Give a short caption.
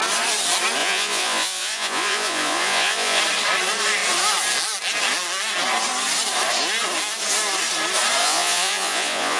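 Several 85 cc two-stroke motocross bikes racing, their engines revving up and down over one another in many overlapping rising and falling pitches.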